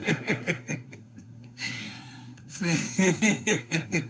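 People laughing in two bursts of quick, repeated "ha-ha" pulses, the first in the opening second and the second from about three seconds in, with a breathy pause between them.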